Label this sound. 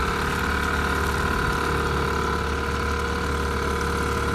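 outboard motor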